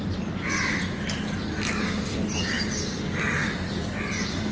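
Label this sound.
crow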